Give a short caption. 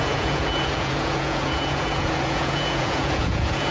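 Slant-bed double-turret CNC turn-mill lathe running: a steady machine hum under a high whine that cuts in and out in short, irregular dashes, with a few low knocks.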